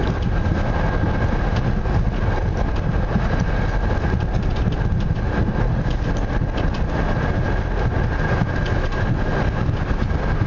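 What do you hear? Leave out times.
Steady running noise inside a moving passenger train carriage.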